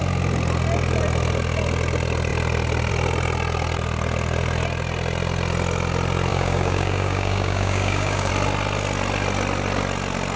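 Swaraj tractor's diesel engine running steadily at an even pitch under heavy load as it pulls a loaded trolley.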